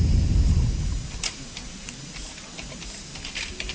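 A few scattered keystrokes on a computer keyboard as a short name is typed in. They follow a low rumble in the first second, the loudest sound here.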